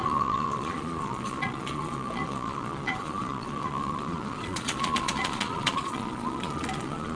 Ved Fjorden, Struer, Dänemark - singing ropes marina Struer
The singing of the ropes of the sailboats in the marina of Struer in the strong wind
iPhone 11 ambeo binaural sennheiser
Danmark, 26 August 2021, ~21:00